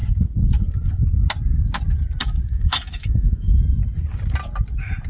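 Four sharp knocks about half a second apart, the last the loudest, over a steady low rumble.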